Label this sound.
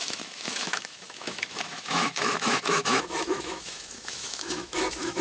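hand saw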